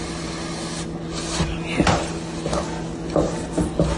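Wooden spoon stirring thick pap (maize-meal porridge) in a nonstick pan. Irregular scrapes and knocks against the pan begin about a second in, over a steady low hum.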